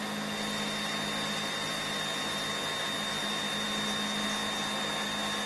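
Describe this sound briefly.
Deckel FP2A CNC milling machine's geared spindle running while an end mill cuts a metal part held in the A-axis rotary chuck.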